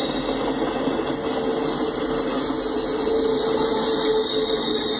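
Autorack freight cars rolling past, the steady noise of steel wheels running on the rails, with a thin high steady tone over it.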